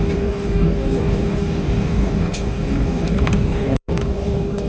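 Airliner cabin noise on the ground: a steady rumble of the engines with a steady whine running through it. The sound cuts out for an instant about four seconds in.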